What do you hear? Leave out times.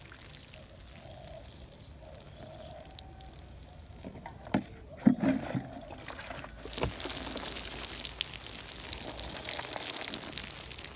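Water sprinkled in a shower of drops onto garden plants and soil, splashing. It comes in two spells.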